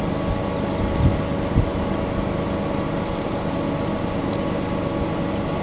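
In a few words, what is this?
engine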